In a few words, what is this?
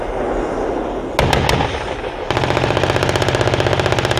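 tank gun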